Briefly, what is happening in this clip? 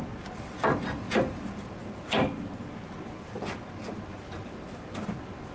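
Metal clunks and knocks of a power steering gear box being worked loose and manoeuvred out from under the car.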